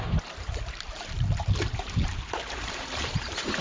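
Sea water lapping and trickling against a concrete seawall, with irregular low rumbles of wind on the microphone.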